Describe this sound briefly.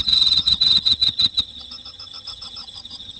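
Crickets singing: a steady high trill underneath.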